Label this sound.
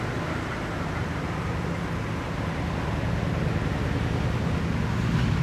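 background noise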